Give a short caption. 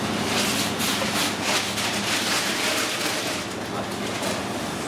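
Busy pizzeria kitchen noise: a steady low machine hum under irregular clattering and rustling.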